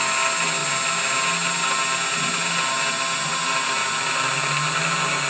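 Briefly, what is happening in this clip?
CNC router spindle running with an end mill cutting a circular groove into an aluminum flat-bar plate: a steady high whine over a wavering lower hum.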